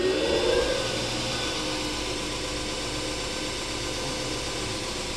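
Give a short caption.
Home-built belt grinder.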